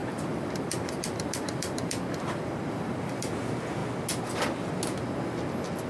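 Sharp plastic clicks of a micropipette and lab plasticware being handled: a quick run of five clicks about a third of a second apart, then a few scattered ones, over steady room noise.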